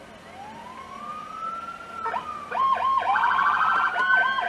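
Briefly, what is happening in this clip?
Emergency vehicle sirens.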